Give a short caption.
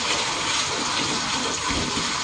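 Steady hiss of sambal tumis ikan bilis (chili paste with anchovies) frying in a wok.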